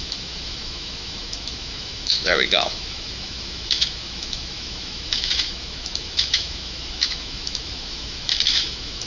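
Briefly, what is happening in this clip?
Computer keyboard keystrokes in small clusters of one or two, typing two-digit numbers into a web form.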